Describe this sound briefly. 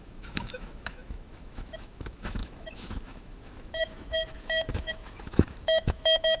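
Soft footsteps and handling knocks.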